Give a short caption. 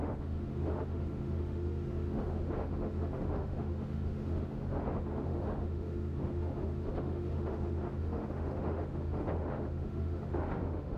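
Tour boat's engine running steadily under way, a constant low hum, with wind gusting on the microphone and the rush of the wake.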